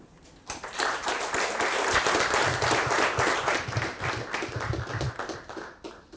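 Audience applauding. The clapping starts about half a second in and dies away in the last couple of seconds.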